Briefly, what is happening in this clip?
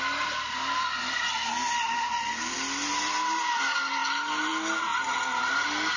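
BMW Z3 drift car doing donuts: its tyres squeal steadily as they spin and slide.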